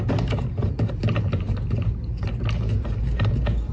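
Irregular light clicks and taps of hands working at a small two-stroke trimmer engine, unscrewing the piston stop from the spark plug hole.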